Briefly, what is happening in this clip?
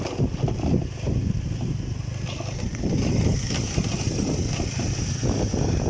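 Small motorbike engine running steadily while riding over a dirt track, with wind rumbling on the microphone.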